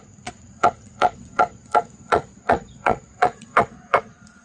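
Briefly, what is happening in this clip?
Blade chopping on wood.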